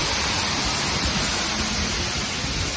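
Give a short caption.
Istobal M'NEX 22 rollover car wash gantry spraying the car.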